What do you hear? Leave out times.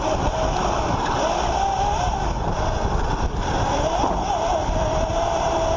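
Electric drift kart with a Zero FX motorcycle powertrain, heard onboard while driving: a whine that wavers up and down with speed, over a steady low rumble of road and wind on the microphone.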